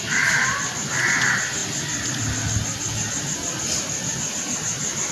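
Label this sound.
crow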